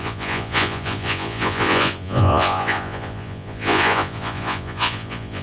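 A pack of reciprocating saw blades being opened and handled: rapid small clicks and rustling, with three sharper knocks about two seconds apart.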